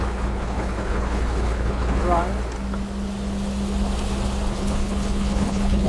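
Water rushing along the hull of a Dehler 30 OD sailing yacht moving fast, semi-planing at nearly 9 knots under spinnaker, with wind noise over it. A steady low hum runs underneath and briefly drops out about halfway through.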